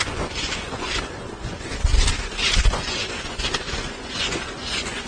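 A series of short, scratchy writing strokes on a board or paper, with two dull knocks about two and two and a half seconds in.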